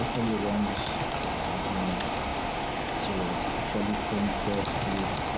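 Typing on a computer keyboard: scattered, faint key clicks, with faint speech coming through the call audio in the background.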